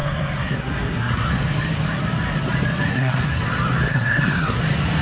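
Lifted pickup truck engine rumbling as the truck rolls slowly past on soft sand, with a steady high-pitched whistle that dips slightly in pitch and comes back up.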